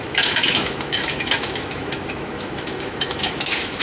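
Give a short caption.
Hand tools and steel motorcycle parts clinking and rattling as the front end of an M72 frame is worked on.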